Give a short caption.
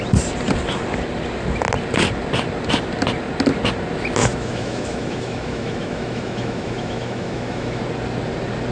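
A newly hatched duckling struggling out of its egg.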